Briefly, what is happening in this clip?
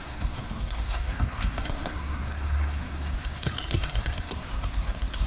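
Typing on a computer keyboard: irregular runs of key clicks broken by short pauses, over a faint steady background hum.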